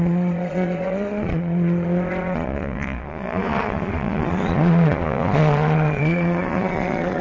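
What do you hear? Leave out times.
Ford Fiesta R5 rally car's turbocharged 1.6-litre four-cylinder engine driven hard, its pitch repeatedly climbing under acceleration and dropping through gear changes and braking for corners.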